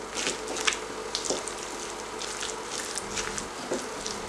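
A spatula stirring and mashing a thick, wet filling of egg yolk, tuna, corn and sour cream in a glass bowl into a paste: faint squelching and scraping strokes at an uneven pace, with light taps against the bowl about half a second in and again near the end.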